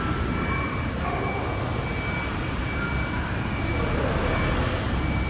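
City bus engines running as a bus pulls slowly into its stop: a steady low rumble that grows a little louder about three and a half seconds in, with faint high tones that come and go.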